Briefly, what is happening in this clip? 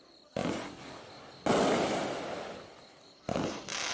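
A Pyro Demon 'Flying High' 500-gram, 21-shot consumer firework cake firing. Four sharp bangs come at uneven intervals, each trailing off in a long fading rumble.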